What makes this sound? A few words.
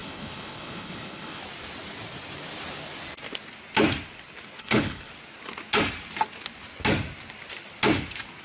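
chopping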